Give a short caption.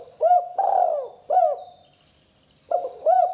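Spotted dove cooing.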